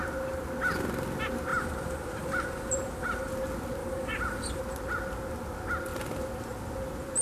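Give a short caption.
Crows cawing in repeated series in the background, with faint high chip notes of small birds and a steady hum underneath.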